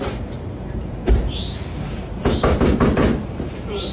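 Knocking on a front door: a single knock about a second in, then a quick run of about six knocks.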